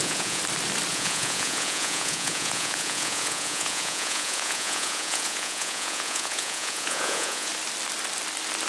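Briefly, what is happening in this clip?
Steady rain falling on forest foliage, a continuous patter with individual drops ticking through it.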